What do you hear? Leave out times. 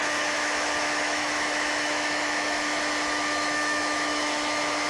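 Overhead pin router spun up to speed, running with a steady tone while its bearing-guided pattern bit trims a wooden jig to a template, throwing chips.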